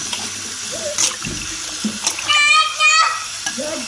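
Tap water running and splashing into a steel bowl as hands rub and wash cut pieces of rohu fish. A high-pitched voice calls out briefly, twice, about two and a half seconds in.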